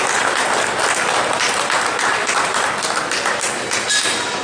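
Audience applauding with dense hand claps that thin out toward the end, and a single louder knock about four seconds in.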